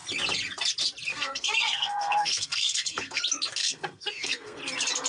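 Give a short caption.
European goldfinches chirping and twittering continuously, many fast high calls overlapping, with some lower-pitched calls underneath.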